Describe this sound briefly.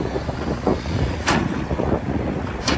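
Hitachi 670LC hydraulic excavator working while loading trucks: the diesel engine runs steadily under load.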